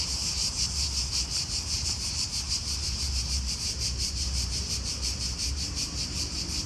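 A chorus of insects chirring steadily in a fast, even pulse, high-pitched, over a low steady rumble.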